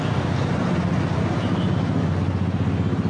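Batter-coated green chillies (mirchi bajji) frying in a wok of hot oil, a steady sizzle over a steady low rumble.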